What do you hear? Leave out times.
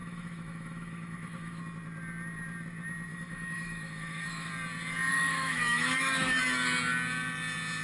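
Snowmobile engine running hard at high revs.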